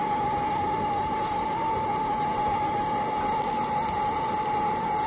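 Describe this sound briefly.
Two gas blow lamps burning steadily under a spade blade, with a constant whistling tone over their roar, as sausages sizzle in hot oil on the metal. A few light taps are heard along the way.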